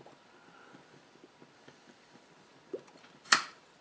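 A briar tobacco pipe being puffed while it is relit with a brass flip-top lighter: faint soft puffs and lip pops, then a single sharp click from the lighter about three and a half seconds in.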